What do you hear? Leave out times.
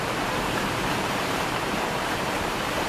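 Rain falling steadily during a thunderstorm, an even hiss with no thunderclap.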